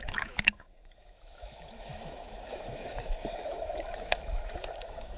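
Sound heard through a camera held underwater in a waterfall pool: splashing in the first second, then a muffled, steady underwater churning with small bubble clicks, and splashing again near the end as the camera breaks the surface.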